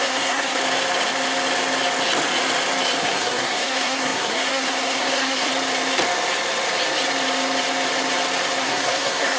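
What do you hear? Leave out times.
Roomba robot vacuum running, heard from on top of it: a steady whir and hiss of its vacuum motor and brushes.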